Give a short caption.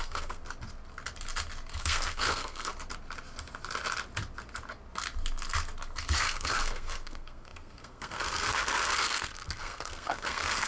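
Panini Prizm basketball trading cards being handled: cards sliding, flipped and tapped onto stacks on a table in irregular clicks and rustles, with crinkling of foil pack wrappers.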